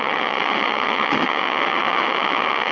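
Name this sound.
noise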